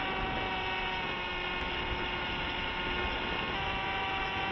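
A 2204 2300kv brushless motor driving the plank wing's propeller whines steadily in flight over a constant rush of wind. Its pitch shifts slightly a couple of times, about a second in and near four seconds.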